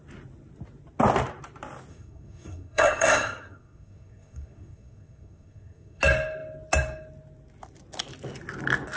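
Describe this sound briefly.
Raw eggs being cracked and separated over a clear glass mixing bowl.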